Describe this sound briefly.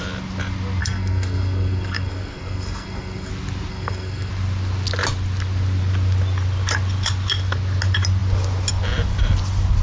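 Metal tools and parts clinking and tapping against each other in a scattered series of sharp clicks, over a steady low hum.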